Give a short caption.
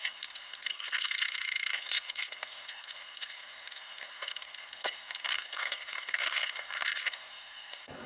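Hands unfastening and removing a loudspeaker from a vintage tube amplifier cabinet: quick, irregular small metal clicks, rattles of screws and nuts, and scraping and rubbing of parts.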